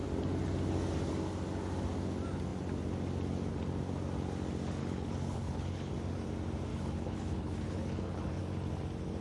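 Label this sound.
boat engine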